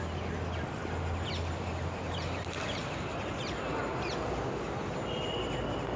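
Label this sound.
ambient noise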